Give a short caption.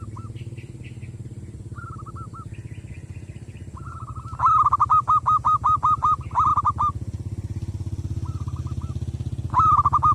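Zebra dove (merbok) cooing: repeated phrases of rapid staccato notes, some loud and long, others short and faint between them.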